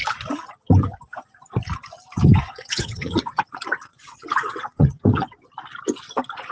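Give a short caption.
Water splashing and dripping in a boat's flooded fish hold, in irregular small splashes with a few dull knocks.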